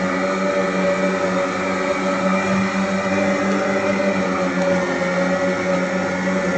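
Craftsman 40V cordless electric lawn mower running steadily as it is pushed through tall grass and weeds: an even electric-motor and blade whine over the rush of cutting, with no change in pitch.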